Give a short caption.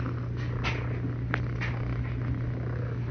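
Domestic cat purring steadily while being petted, with a few light clicks and rustles of handling against the bedding.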